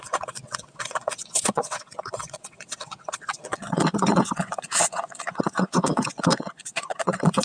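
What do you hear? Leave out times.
Close-miked eating sounds: wet smacking, chewing and lip clicks as rice and mutton curry are eaten by hand, in irregular bursts with short pauses.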